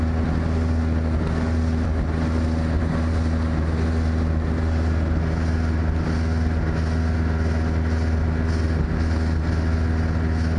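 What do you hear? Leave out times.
Motorboat engine running steadily underway, a continuous low hum over a rushing noise.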